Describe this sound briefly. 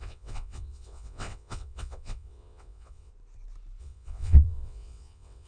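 Tarot cards being shuffled and handled on a table: a quick run of light clicks and scrapes.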